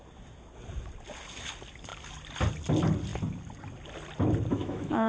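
Paddling an aluminum canoe: paddle strokes splashing in the water, with a few sudden thuds, the loudest about two and a half seconds in. A short, steady hummed tone near the end.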